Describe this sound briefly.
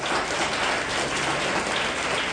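Audience applauding.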